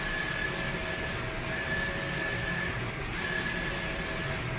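Roland SolJET EJ-640 large-format inkjet printer running a print job: a steady mechanical whirr with a high motor whine that cuts out briefly about every second and a half as the print-head carriage makes its repeated passes.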